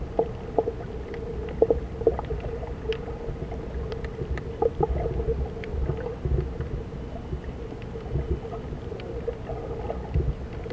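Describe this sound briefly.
Muffled underwater sound from a snorkeling camera: low water rumble and movement, with a steady hum and many small scattered clicks.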